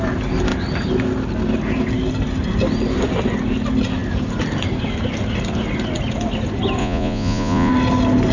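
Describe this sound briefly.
House crows: a quiet background of faint, scattered small-bird chirps with a few soft clicks.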